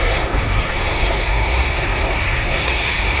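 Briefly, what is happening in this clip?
The 7 HP petrol engine of an SMK SM350 walk-behind tiller running steadily.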